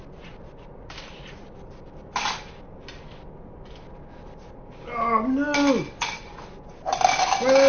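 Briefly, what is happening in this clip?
Small pieces clicking and ticking as they are dropped into clear plastic cups.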